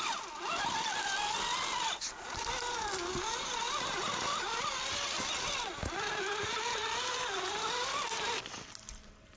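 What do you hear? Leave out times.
RC crawler's electric motor and geared drivetrain whining, the pitch rising and falling with the throttle, with two sharp knocks.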